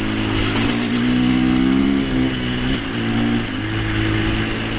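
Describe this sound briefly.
Dirt-bike engine running under way, heard from the moving bike. Its note rises and falls with throttle and gear changes.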